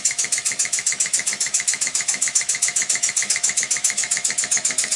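Ind-X electrically heated toy steam engine running steadily, its single cylinder giving off a rapid, even chuffing of exhaust puffs as the flywheel spins.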